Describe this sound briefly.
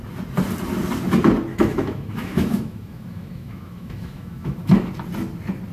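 Cardboard packaging being handled: a cardboard display insert slid out of its box.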